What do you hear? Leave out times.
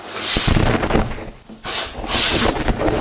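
Large painted cloth sheets being shaken, dragged and crumpled by hand.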